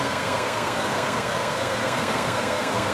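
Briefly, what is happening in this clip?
Steady rushing of water cascading through the closed upper gate of a canal lock into the lock chamber.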